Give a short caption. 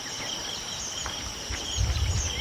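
Steady chorus of insects making two constant high-pitched drones.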